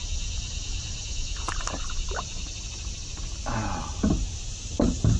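Steady high-pitched insect chorus, with a few short knocks and handling sounds as a hooked bream is reeled in and swung up to a kayak. The loudest knock comes about four and a half seconds in.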